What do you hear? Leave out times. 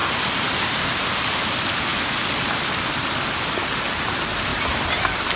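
Muddy floodwater rushing in a steady torrent over a washed-out road, a continuous churning roar of runoff after torrential rain.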